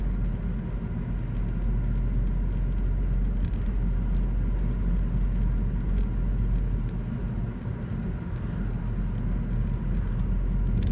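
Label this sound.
car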